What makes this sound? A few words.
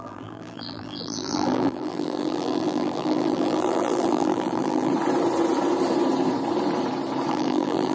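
electric stirrer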